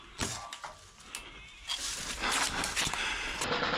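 Toy blaster skirmish fire: a single sharp shot, another about a second later, then from about two seconds in a rapid rattle of automatic blaster fire.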